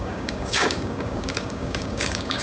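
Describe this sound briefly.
Plastic wrapper of a jerky stick crinkling and being torn open by hand: scattered small crackles and clicks.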